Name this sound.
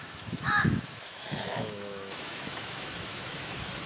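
crow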